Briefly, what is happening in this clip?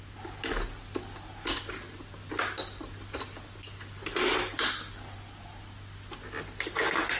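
Irregular sharp plastic clicks and short clatters of the Vorwerk Kobold VR200 robot vacuum's main roller brush and its plastic housing being handled and reseated on the upturned robot.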